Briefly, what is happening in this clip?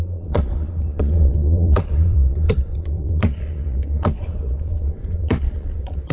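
Kobalt 14-inch camp axe with a hickory handle chopping into a dead, partly rotten log.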